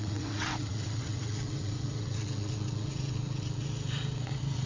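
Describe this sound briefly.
Hot water poured from a stovetop kettle into a pour-over coffee filter on a mug.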